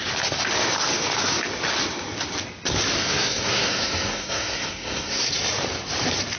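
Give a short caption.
Rustling and crinkling of a Gore-Tex Paclite jacket's shell fabric as hands press, smooth and bunch it up, with uneven scrapes and small crackles.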